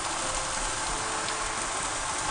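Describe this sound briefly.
Salmon head, mushrooms and green chillies frying in spice paste in a wok over a gas flame: a steady sizzling hiss, with a few faint clicks.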